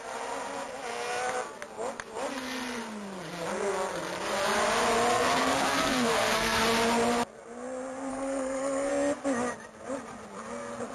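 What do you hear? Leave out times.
Rally cars at full throttle passing close by, engines revving hard, their pitch climbing and dropping again and again. Loud enough to nearly overload the recording, with the sound breaking off suddenly a couple of times.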